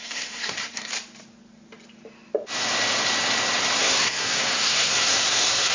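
A few light clicks of tongs against a metal sheet pan. Then, about two and a half seconds in, a blender starts suddenly and runs loud and steady with a low hum, pureeing butternut squash into sauce.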